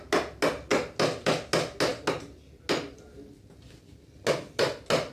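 Round wooden mallet striking the handle of a chisel, driving it into wood. There is a quick run of about ten sharp blows, one more after a short gap, a pause, then a second run of about seven blows near the end, roughly four a second.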